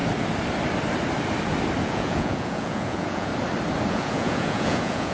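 Ocean surf breaking and washing up a sandy beach, a steady rush.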